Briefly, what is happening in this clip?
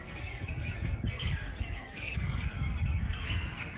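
A large flock of gulls calling all at once as they take off and circle overhead.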